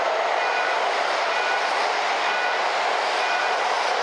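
Toei 10-300 series electric subway train running through an underground station at speed without stopping, a loud steady rush of wheels on rail with faint short high tones coming and going.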